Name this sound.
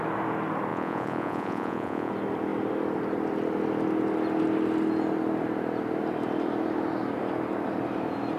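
engine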